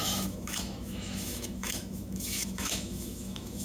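Baseball cards being dealt one at a time off a hand-held stack onto a pile: faint ticks and snaps of card on card, about one a second, over a low steady hum.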